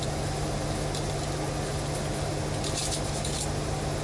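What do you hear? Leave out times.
Pencil tracing along the edge of a paper template.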